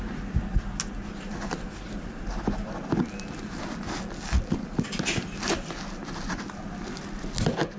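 Scattered light clicks and taps of hand work, with one sharp, much louder snap about seven and a half seconds in.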